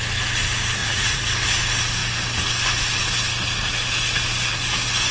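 Motorboat running at speed: a steady low engine drone under the hiss of spray and rushing air.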